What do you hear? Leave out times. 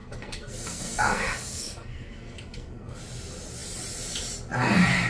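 Close-up eating sounds: hands squishing and mixing rice and curry on steel plates, with chewing.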